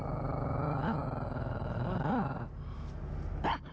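Small shaggy dog growling and grumbling, with two short rising-and-falling yowls, then a single sharp bark near the end.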